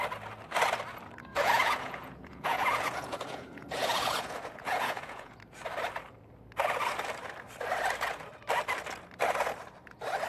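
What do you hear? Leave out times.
Radio-controlled monster truck driving over dirt and gravel in repeated short bursts of throttle.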